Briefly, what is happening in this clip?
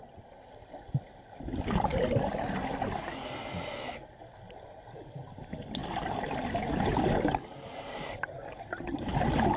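Scuba diver's regulator breathing underwater.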